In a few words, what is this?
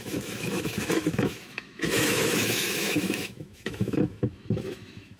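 packaging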